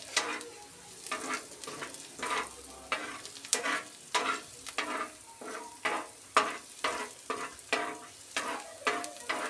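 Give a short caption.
A metal spatula scrapes and taps across a tawa griddle, stirring chopped onions as they fry, over a steady sizzle.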